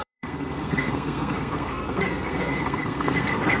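Hitachi EX200 excavator's diesel engine running with a steady mechanical clatter; a faint high whine joins about two seconds in.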